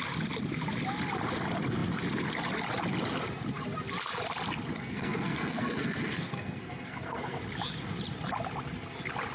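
Shallow river water sloshing and splashing as a wading fisherman moves his legs and works a bamboo-framed hand net through it, with a brief sharper splash near the middle.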